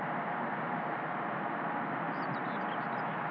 Emmerthal, Germany NUCLEAR POWER PLANT (Grohnde) - SOUND RECORDINGS OF NUCLEAR POWER PLANT (Grohnde)
A sound recordings of the Power Plant from the right side of the Weser river. A distance from my location to the Power Plant was around 500m. I used a narrow band microphone for recordings where the microphone is pointing at. Some birds were flying around me, which are also hearable inside the recording.
ZOOM H4n PRO Handheld Recorder
AT 897 Microphone
Niedersachsen, Deutschland, 22 October, ~15:00